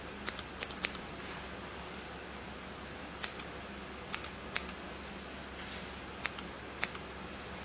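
Hairdressing scissors snipping at a lock of long hair: sharp metallic snips in small quick clusters of two to four. A short dull bump near the end.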